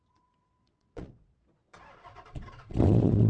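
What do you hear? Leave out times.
A Dodge Charger is started. A few knocks and a brief chime come first.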